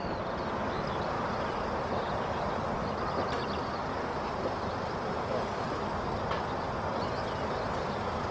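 Steady rumble of jet engine noise with a faint even hum, over which small high chirps come and go.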